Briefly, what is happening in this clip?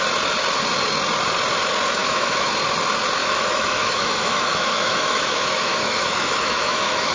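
Bissell SpotClean Pro carpet and upholstery extractor running steadily, its suction motor drawing through the hand tool as it is worked over a fabric car seat.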